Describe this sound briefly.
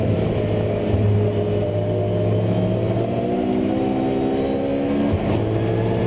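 BMW M3 GT4's V8 engine at racing speed, heard from inside the cabin.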